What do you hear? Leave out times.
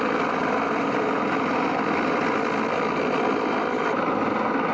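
Helicopter hovering overhead during a hoist rescue, its rotor and turbine engine running as a loud, steady, unbroken noise.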